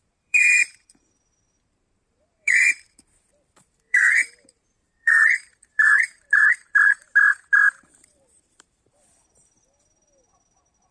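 Tataupa tinamou singing: a series of nine loud whistled notes that come faster and faster and fall slightly in pitch, ending in a quick run of notes about eight seconds in.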